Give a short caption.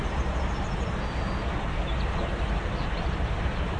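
Jet engines of an Airbus A321-200 on final approach and landing: a steady, deep rushing noise that grows gradually louder as the airliner nears.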